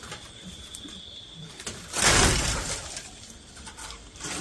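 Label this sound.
machete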